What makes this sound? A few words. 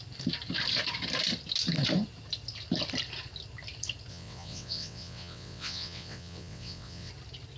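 water splashing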